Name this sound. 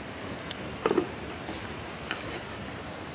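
insects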